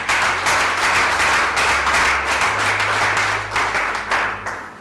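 Audience applauding: a dense round of many hands clapping that starts at once and fades out about five seconds in.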